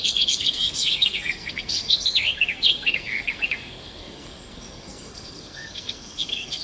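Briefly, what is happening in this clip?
Small songbirds chirping and trilling, several calls overlapping.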